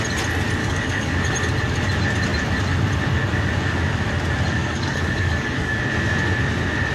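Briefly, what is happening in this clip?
A truck's engine and tyre noise heard from inside the cab while cruising, a steady low rumble with a constant high whine over it.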